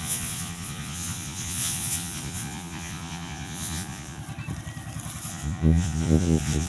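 A small engine running steadily with a rapid low pulse, with a few louder low thumps near the end.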